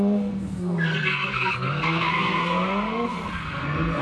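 Rally car engine rising and falling in revs as it brakes and accelerates around a tight roundabout. Tyre squeal starts about a second in.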